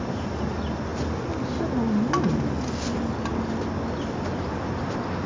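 Steady outdoor background noise with a few short, high chirps, and a brief snatch of voice about one and a half seconds in.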